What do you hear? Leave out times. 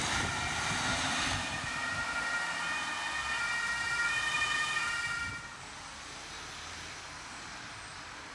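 Emergency doctor's cars setting off on calls. First a Mercedes Vito's engine as it pulls away.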